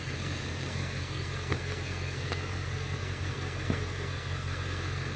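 A steady low mechanical hum, like a motor running, with a few faint ticks.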